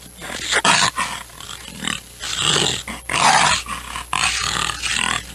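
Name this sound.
cheetah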